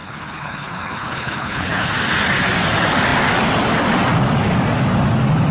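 Jet airliner engines growing steadily louder for about three seconds as the plane approaches, then holding at a loud, even rush.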